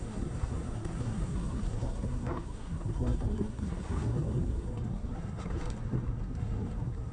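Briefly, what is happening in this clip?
Wind rushing over the action camera's microphone as a mountain bike descends a dirt trail at speed, with tyre noise on the dirt and a few sharper knocks and rattles from the bike over bumps.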